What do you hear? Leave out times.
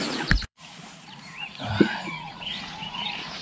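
Small birds chirping and singing in the background.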